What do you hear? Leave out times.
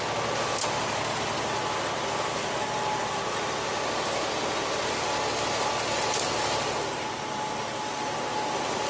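Steady engine and road noise inside a semi-truck cab cruising on the highway.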